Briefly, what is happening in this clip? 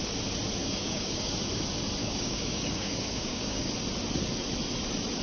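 Steady cabin noise of a moving coach bus: a constant low engine and road rumble under a high hiss.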